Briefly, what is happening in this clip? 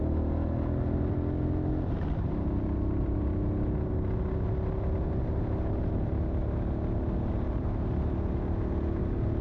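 Motorcycle engine running under way, its pitch rising and falling several times as the rider speeds up, changes gear and slows, over a rough rumble of wind noise.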